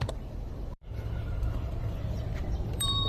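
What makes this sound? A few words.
shed door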